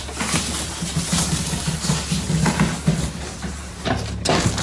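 An upholstered armchair being lifted and carried out through a doorway: scuffing and handling noise, with two sharper knocks about four seconds in as it bumps through.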